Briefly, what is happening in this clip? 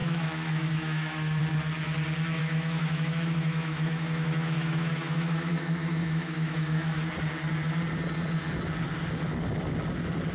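Multirotor drone's propellers and motors humming steadily, heard from the camera it carries, the pitch wavering slightly as the motors adjust their speed.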